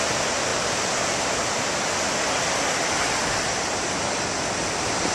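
Steady rushing roar of rough ocean surf breaking along the beach, an even wash of noise with no single wave standing out.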